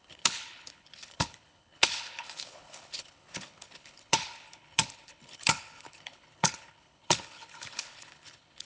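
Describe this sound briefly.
Hatchet strikes knocking dry dead branches off conifer trunks.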